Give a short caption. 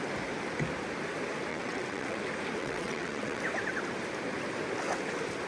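A shallow river running over stones: a steady rush of water with a few faint small splashes.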